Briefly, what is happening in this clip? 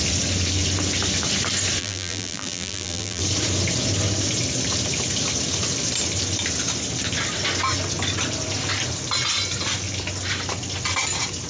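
Metal ladle clinking and scraping in a stainless steel pot, and a cleaver knocking on a wooden chopping board: scattered sharp clicks.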